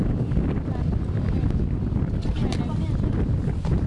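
Wind buffeting a camcorder microphone: a loud, steady, fluttering low rumble.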